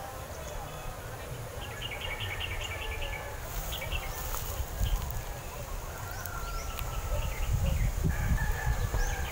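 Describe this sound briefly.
Small birds chirping, with several quick trills of rapidly repeated notes, and a rooster crowing, over a faint low rumble.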